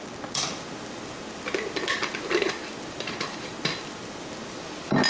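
Kitchen utensils and dishes clinking and clattering as they are handled on a counter, with a few scattered light clicks and then a quick cluster of louder knocks near the end.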